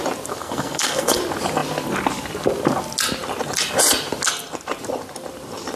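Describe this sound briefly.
A person chewing mouthfuls of rice and saucy pork asado, with many short mouth clicks and a few louder bursts of chewing.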